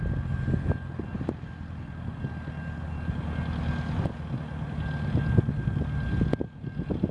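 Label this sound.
airplane engine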